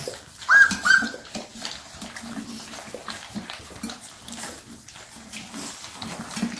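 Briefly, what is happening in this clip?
Llewellin setter puppies eating a weaning meal from a stainless steel pan: wet lapping and chewing with frequent light clicks and clinks against the metal.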